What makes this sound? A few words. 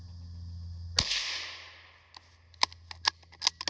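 gunshot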